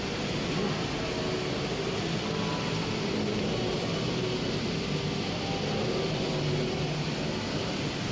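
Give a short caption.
Steady background hum of a large shopping mall's interior, air-conditioning noise with faint far-off voices.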